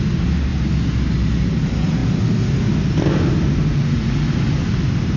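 Ducati Panigale 1299 S's big L-twin engine idling steadily with the bike standing still, with a brief brighter swell about three seconds in.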